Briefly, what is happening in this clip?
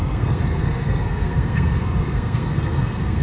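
A car idling, a steady low rumble heard from inside its cabin.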